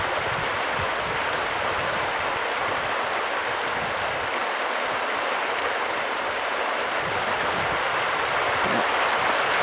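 Fast river current rushing over a shallow gravel riffle, a steady hiss of moving water that grows slightly louder near the end.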